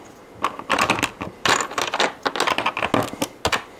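LEGO bricks being handled and pressed onto a baseplate: a run of sharp plastic clicks and rattles in quick clusters.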